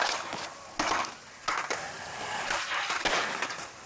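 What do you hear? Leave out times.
Skateboard wheels rolling on concrete, with repeated sharp clacks of the board popping off and landing.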